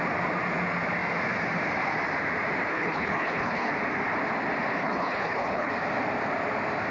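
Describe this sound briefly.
Diesel train passing close by, its engine droning under a steady rushing noise.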